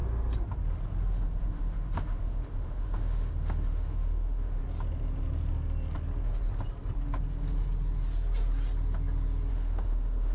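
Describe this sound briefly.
Loaded concrete mixer truck's diesel engine pulling away, heard from inside the cab.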